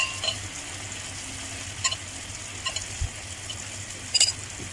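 Marinated chicken pieces sizzling gently in oil and marinade in a non-stick frying pan, with about five light clicks of a spoon against the pan and chicken as leftover masala is spread over them.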